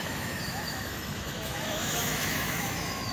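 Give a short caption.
Street traffic on a busy town road: motorcycles and scooters passing in a steady low rumble, with people's voices in the background.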